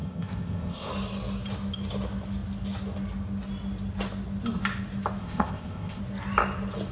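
People slurping and chewing kimchi ramen noodles, with a few sharp clicks of chopsticks and bowls near the end over a steady low hum.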